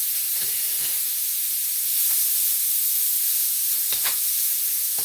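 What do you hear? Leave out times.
Partly thawed frozen mixed vegetables sizzling in butter in a wok, a steady frying hiss, while a wooden spatula stirs them and knocks against the pan in several short sharp taps.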